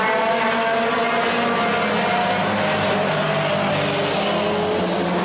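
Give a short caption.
Several Pro 4 race trucks' engines running hard around a paved oval, a loud steady mix of overlapping engine notes whose pitches rise and fall as the trucks go round.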